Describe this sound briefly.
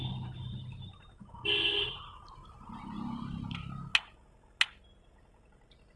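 Light knocks of a screwdriver on a Mi power bank's casing, tapping the battery and circuit board out of the shell.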